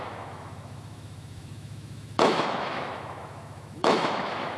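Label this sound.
pistol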